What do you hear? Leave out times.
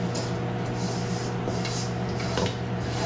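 A microwave oven running with a steady hum, while a wooden spatula scrapes around a stainless steel mixing bowl in short, scratchy strokes.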